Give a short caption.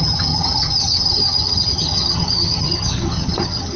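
Insect chorus in a grassy field: a steady, unbroken high-pitched drone.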